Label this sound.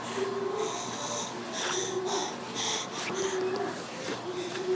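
baby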